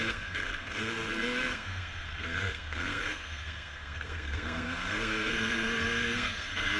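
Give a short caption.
Two-stroke dirt bike engine under way on a gravel trail, its pitch climbing and dropping again and again as it is revved up through the gears, over a steady rush of wind and the rattle of the ride.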